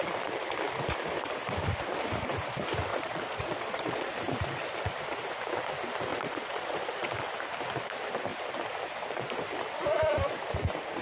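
Steady light rain falling on leaves and the ground, with many small scattered drips and ticks. A short, faint call comes about nine and a half seconds in.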